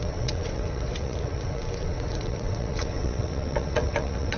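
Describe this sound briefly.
Steady low rumble and hiss with many small clicks and taps scattered through it, a few of them louder.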